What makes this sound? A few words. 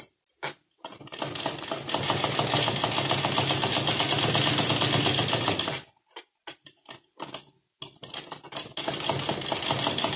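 sewing machine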